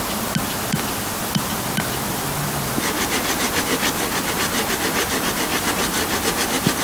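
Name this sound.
wood chopping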